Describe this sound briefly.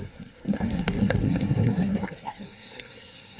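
Scuba diver breathing through a regulator underwater.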